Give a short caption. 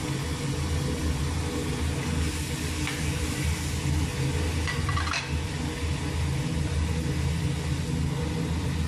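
Meat frying and sizzling in a metal pot while a wooden spatula stirs it, knocking against the pot a few times. A steady low hum runs underneath.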